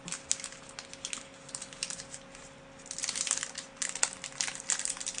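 Crackly crunching of a hazelnut chocolate candy being bitten and chewed, scattered crackles at first, then a dense run of them about two and a half seconds in.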